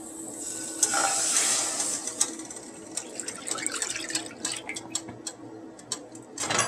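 Milk poured from a measuring jug into a nonstick frying pan: a splashing pour starting about a second in, easing off into drips and small ticks as the jug empties, with a knock near the end.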